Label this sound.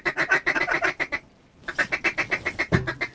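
duck call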